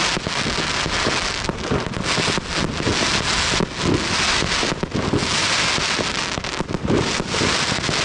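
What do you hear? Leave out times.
Fireworks display.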